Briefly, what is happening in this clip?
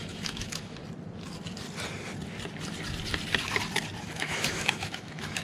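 Fillet knife cutting into a Spanish mackerel, crackling and crunching as the blade goes through the skin and along the bones.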